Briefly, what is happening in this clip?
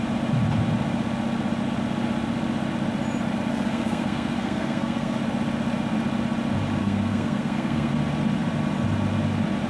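Vehicle engine running at a steady low hum, its pitch not rising or falling.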